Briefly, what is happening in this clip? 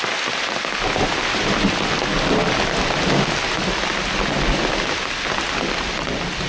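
Steady heavy rain falling on a silnylon tent fly, with many small drop hits.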